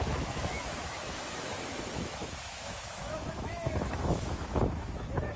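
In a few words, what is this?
surf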